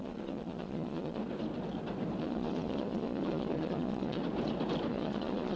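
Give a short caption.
A passing train: a steady rumbling that slowly builds.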